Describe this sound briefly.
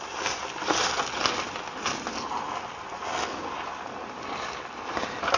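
Egg and ground-beef batter sizzling on a hot waffle iron, with a utensil scraping and tapping against the mixing bowl several times as the mixture is pushed out onto the plate.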